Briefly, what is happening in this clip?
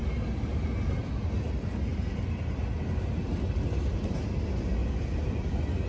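Union Pacific manifest freight train's covered hopper cars rolling past close by: a steady, loud rumble of steel wheels on the rails, with faint scattered clicks over it.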